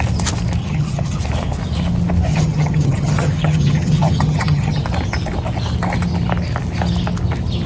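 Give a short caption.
Shih Tzu puppies nursing from their mother: many quick, irregular suckling and smacking clicks, mixed with paws scuffling on concrete, over a steady low hum.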